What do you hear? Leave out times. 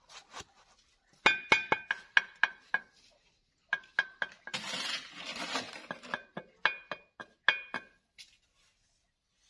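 Hollow clay bricks clinking and knocking as they are set down and laid in a line of mortar, in irregular bursts of sharp clinks, some of them ringing briefly.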